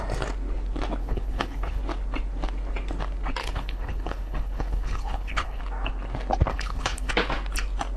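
Close-miked biting and chewing of frozen basil-seed ice: a dense, irregular run of sharp, crisp cracks and crunches as pieces snap off and are ground between the teeth.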